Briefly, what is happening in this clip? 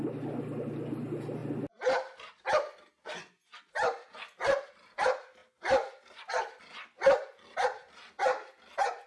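A steady low rumbling noise with no distinct events.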